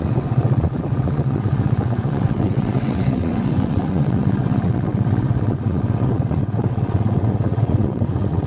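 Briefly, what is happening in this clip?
Motorbike running at road speed, heard from the rider's seat: a steady engine and rushing road noise with no break.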